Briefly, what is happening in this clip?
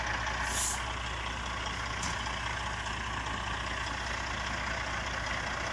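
Diesel dump truck idling.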